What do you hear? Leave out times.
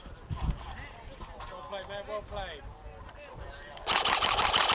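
Airsoft electric gun firing on full auto.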